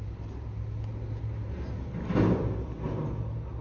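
Steady low hum, with one brief, soft rubbing and handling sound a little past halfway as a clear jelly nail stamper is handled in a gloved hand and brought onto the fingernail.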